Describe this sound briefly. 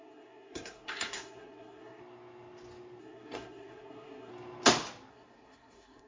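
Knocks and clunks of handling at a metal lathe over a faint steady motor hum.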